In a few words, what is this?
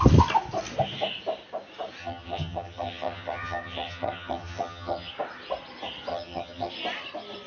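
chicken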